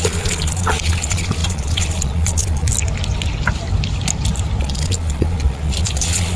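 Wet fishing net being handled by hand: scattered small clicks, rustles and drips of water over a steady low rumble.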